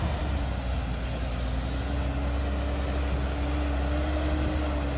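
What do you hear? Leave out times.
Heavy diesel engines of an excavator and a dump truck running. The engine note shifts up and down as the machines work.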